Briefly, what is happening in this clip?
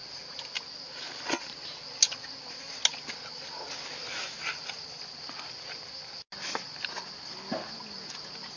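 Insects buzzing in one steady high-pitched drone, with scattered short crunches and clicks of fried eel wrapped in lettuce being handled and eaten.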